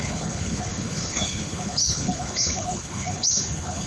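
Birds chirping: a few short, high chirps, mostly in the second half, over steady low background noise.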